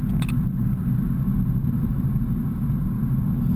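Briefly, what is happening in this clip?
BMW E46 car driving on a country road, heard from inside the cabin.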